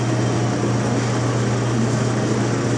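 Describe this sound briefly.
Steady mechanical hum with an even hiss, unchanged throughout.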